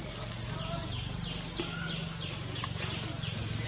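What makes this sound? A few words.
animal calls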